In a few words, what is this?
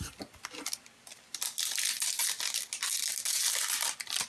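foil wrapper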